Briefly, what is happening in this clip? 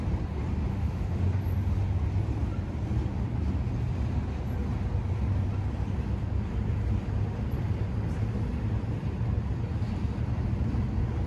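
Steady low rumble of a slow freight train of tank cars rolling past, mixed with road traffic.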